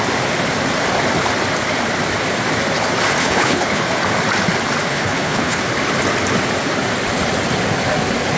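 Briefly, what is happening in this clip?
Steady rush of flowing stream water.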